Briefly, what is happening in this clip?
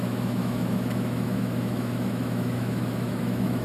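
Steady machine hum with a low drone, unchanging throughout.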